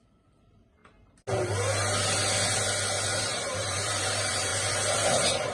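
Electric balloon inflator pump switching on suddenly about a second in and running steadily with a low hum, blowing up a latex balloon held on its nozzle.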